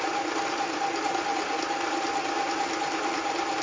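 Mini portable electric sewing machine running steadily, its small motor driving the needle through fabric with a constant hum.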